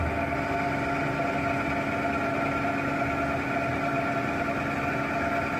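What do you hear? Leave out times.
Bomar STG 260 GA automatic metal-cutting bandsaw running: a steady machine hum with several constant tones while its feed vise travels along the roller table, with a few soft low knocks scattered through.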